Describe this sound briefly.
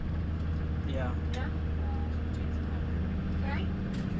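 Minibus engine and road noise heard from inside the moving vehicle, a steady low hum, with voices talking at times over it.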